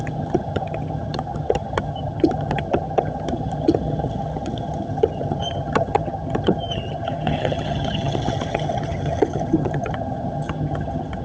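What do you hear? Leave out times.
Floodwater whirlpooling down a cleared storm drain: a steady gurgling rush broken by irregular sharp plops and clicks.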